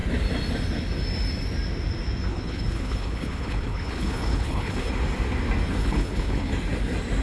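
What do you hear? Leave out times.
Freight cars of a Norfolk Southern trash train rolling past, a steady heavy rumble of steel wheels on rail.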